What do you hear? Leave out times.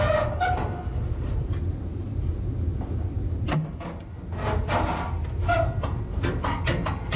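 Sheet-metal zone damper and ductwork clanking, scraping and rattling as they are worked by hand, with irregular knocks and short metallic scrapes over a steady low hum.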